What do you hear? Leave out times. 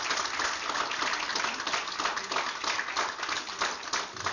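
Audience applauding: the clapping starts suddenly, holds steady.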